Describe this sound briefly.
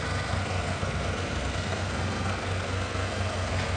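Diesel engines of a New Holland 7500 and an old Ford 5630 tractor running steadily while the tractors pull against each other on a chain, with a low pulsing rumble.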